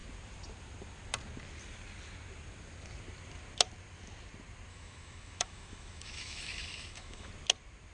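Baitcasting reel being handled, giving four sharp clicks a couple of seconds apart, with a soft rustle shortly before the last one.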